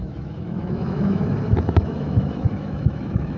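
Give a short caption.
Large agricultural spraying drone's rotors whirring as it flies.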